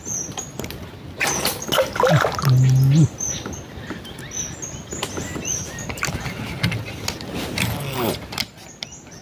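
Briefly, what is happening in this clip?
Scattered clicks and knocks of fishing tackle (lure, pliers, rod and baitcasting reel) being handled in a small boat during a lure change, with short runs of high chirping behind.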